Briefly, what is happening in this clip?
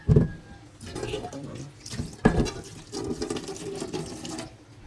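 Tap water running into a stainless steel dog bowl in a kitchen sink as it is rinsed.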